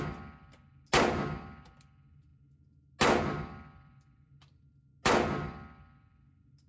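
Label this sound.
pistol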